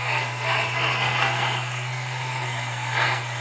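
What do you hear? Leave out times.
1/14-scale Earth Digger 360L RC hydraulic excavator running: its hydraulic pump and proportional sound module's engine sound, with a steady low hum underneath.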